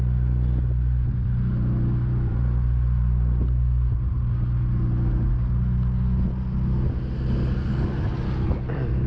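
Honda Civic engine and exhaust, running with no catalytic converter and no rear muffler, only a large intermediate muffler, droning at a steady cruise. It is heard from inside the cabin with the windows open, so road and wind noise mix in. The drone eases a little near the end.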